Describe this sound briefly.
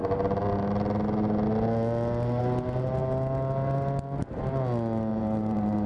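Lambretta scooter's two-stroke single-cylinder engine running under way.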